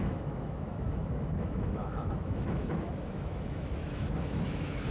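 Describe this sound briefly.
E233 series commuter train running at low speed, a steady rumble with irregular clicks of the wheels passing over rail joints.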